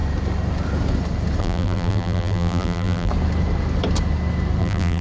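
A 2000 GMC Sonoma pickup's engine running steadily as the truck drives slowly over rough farm ground, heard from inside the cab. A couple of short knocks come near the end.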